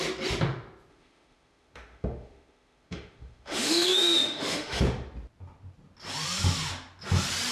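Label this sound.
cordless drill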